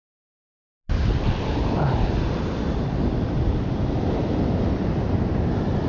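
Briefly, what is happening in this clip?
Heavy ocean surf churning and washing over rocks close by, with wind buffeting the microphone.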